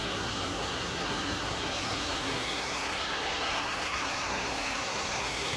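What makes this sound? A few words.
truck engine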